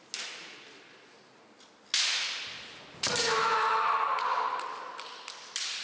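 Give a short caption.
Kendo bout: several sharp cracks of bamboo shinai strikes, each trailing off in the echo of a large hall.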